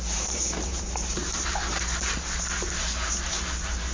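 A whiteboard being wiped clean, with faint rubbing strokes and small squeaks over a steady low hum.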